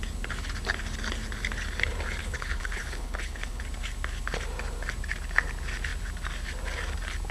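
Thinned carpenter's wood filler being stirred in a small cup: faint, irregular little clicks and scrapes of the tool against the cup, over a low steady hum.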